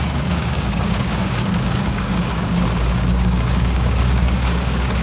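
Heavy rain drumming on a closed convertible roof, heard from inside the moving car over the low, steady drone of the engine and tyres.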